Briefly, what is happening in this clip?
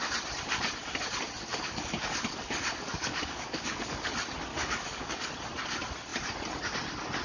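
Steam train running, with a quick, even rhythm of beats that keeps going steadily.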